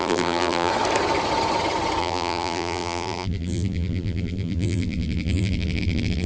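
Live-steam garden-railway train, a butane-fired Forney locomotive and its freight cars, running on the track with a fast, even chuffing and clicking and some steam hiss. About halfway through, the sound changes abruptly to a quieter, more distant version over a low rumble.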